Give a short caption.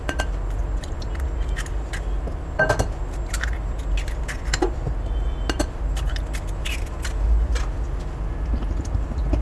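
Eggs cracked against a glass mixing bowl and beaten with a whisk into fried potato cubes: scattered sharp taps and clinks on the glass.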